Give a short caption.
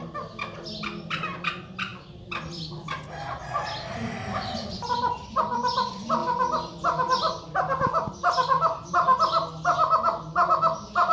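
Chukar partridge calling: a series of short, sharp chuck notes.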